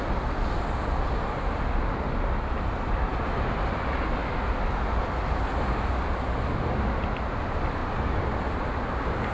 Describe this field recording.
Holiday, Standing beneath the MRT tracks, Sunny mild weather, Traffic Sound, Aircraft flying through, MRT train sounds, Sound from highway, Binaural recordings, ( Proposal to turn up the volume ), Zoom H4n+ Soundman OKM II